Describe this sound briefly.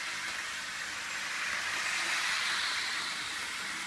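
Hornby OO gauge 0-4-0ST model tank locomotive running around the track with its wagons: a steady whirring hiss from its small electric motor and wheels on the rails.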